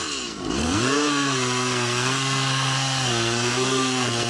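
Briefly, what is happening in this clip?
Two-stroke gas chainsaw bucking a thick fallen tree trunk at full throttle, its engine note repeatedly sagging and recovering as the chain bogs under load in the cut.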